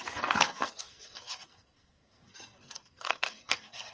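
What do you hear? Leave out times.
Scissors cutting through a sheet of A4 paper.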